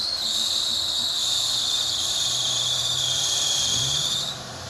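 An off-road 4x4 stuck in deep mud, its engine revving as the wheels spin and throw mud, the engine note rising near the end. Over it a loud, steady high-pitched whine cuts off suddenly about four and a half seconds in.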